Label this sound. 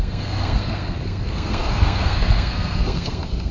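wind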